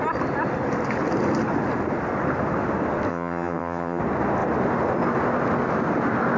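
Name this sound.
ambient noise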